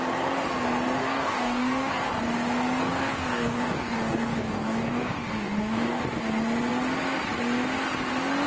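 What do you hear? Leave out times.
BMW E36 saloon's straight-six doing a burnout: the engine is held at high revs while the rear tyres spin with a steady, high tyre squeal.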